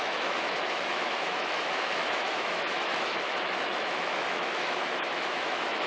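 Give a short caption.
Rubber-tyred Montreal Metro train running at speed through a tunnel, heard from inside the car: a loud, steady rushing noise.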